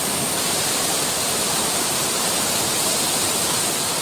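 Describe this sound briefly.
Stream water rushing in a steady, loud cascade over granite boulders.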